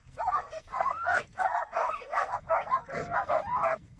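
Team of sled dogs yipping and whining in a rapid, unbroken string of short, high calls, several a second.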